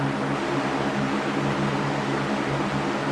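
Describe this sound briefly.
Large wire-caged floor fan running steadily: an even rush of air with a low hum under it.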